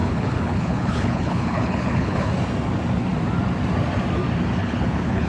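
A fire truck's engine running steadily, a low even hum with no change in pitch.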